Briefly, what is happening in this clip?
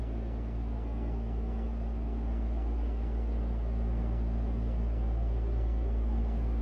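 Steady drone of running refrigeration condenser fans, with a deep rumble and a low electrical hum.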